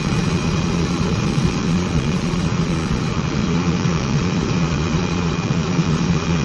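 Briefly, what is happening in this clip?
de Havilland Vampire's Goblin turbojet running at takeoff power.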